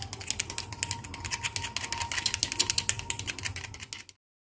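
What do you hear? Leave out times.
Small metal spoon stirring a magnesium oxide and water mix in a small plastic cup, a rapid run of light clicks and scrapes as it knocks against the cup.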